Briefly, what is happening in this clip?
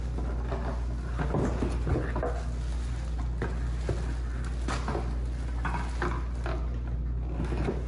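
Cardboard packing insert and plastic wrapping being handled while unpacking a kitchen appliance: irregular rustling, crinkling and light knocks.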